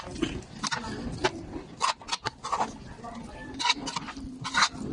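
A utensil mixing chopped pork and onions in a metal bowl: irregular clinks and scrapes against the bowl, with faint voices behind.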